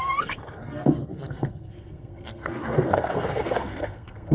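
A rising shout of excitement, then water splashing against a canoe for about a second and a half, ending with a short low thump near the end.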